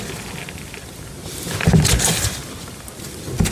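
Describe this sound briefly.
Gloved hand rummaging through and fluffing the shredded paper and cardboard bedding of a plastic worm bin to aerate it: irregular rustling and crinkling, with a few louder crackling bursts and soft thuds.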